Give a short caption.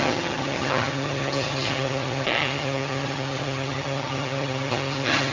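Steady electrical hum of a robotic welding cell, broken by four scattered clicks and clunks.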